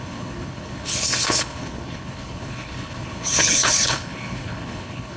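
Two hobby servo motors of an Arduino robot whirring in two short bursts a couple of seconds apart, the second ending in a few sharp clicks as the robot moves.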